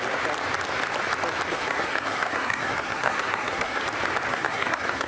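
Audience applauding steadily: many hands clapping together in a dense, even patter.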